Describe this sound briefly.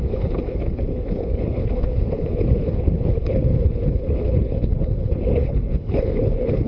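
Mountain bike descending a rough dirt singletrack, heard from a GoPro on the rider.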